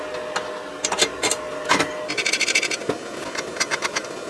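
Metal parts clinking and knocking as a pair of motorbike shock absorbers are handled against a steel-pipe cycle frame, with one sharper knock about two seconds in and a brief scrape just after.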